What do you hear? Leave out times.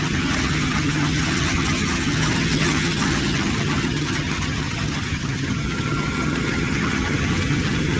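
Kawasaki ZX-14R inline-four sport bike at riding speed, heard from the rider's seat: steady wind rush over the microphone with the engine's hum underneath.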